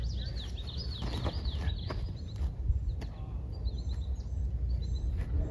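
Wild songbirds chirping, a run of quick, repeated high chirps, over a low steady rumble.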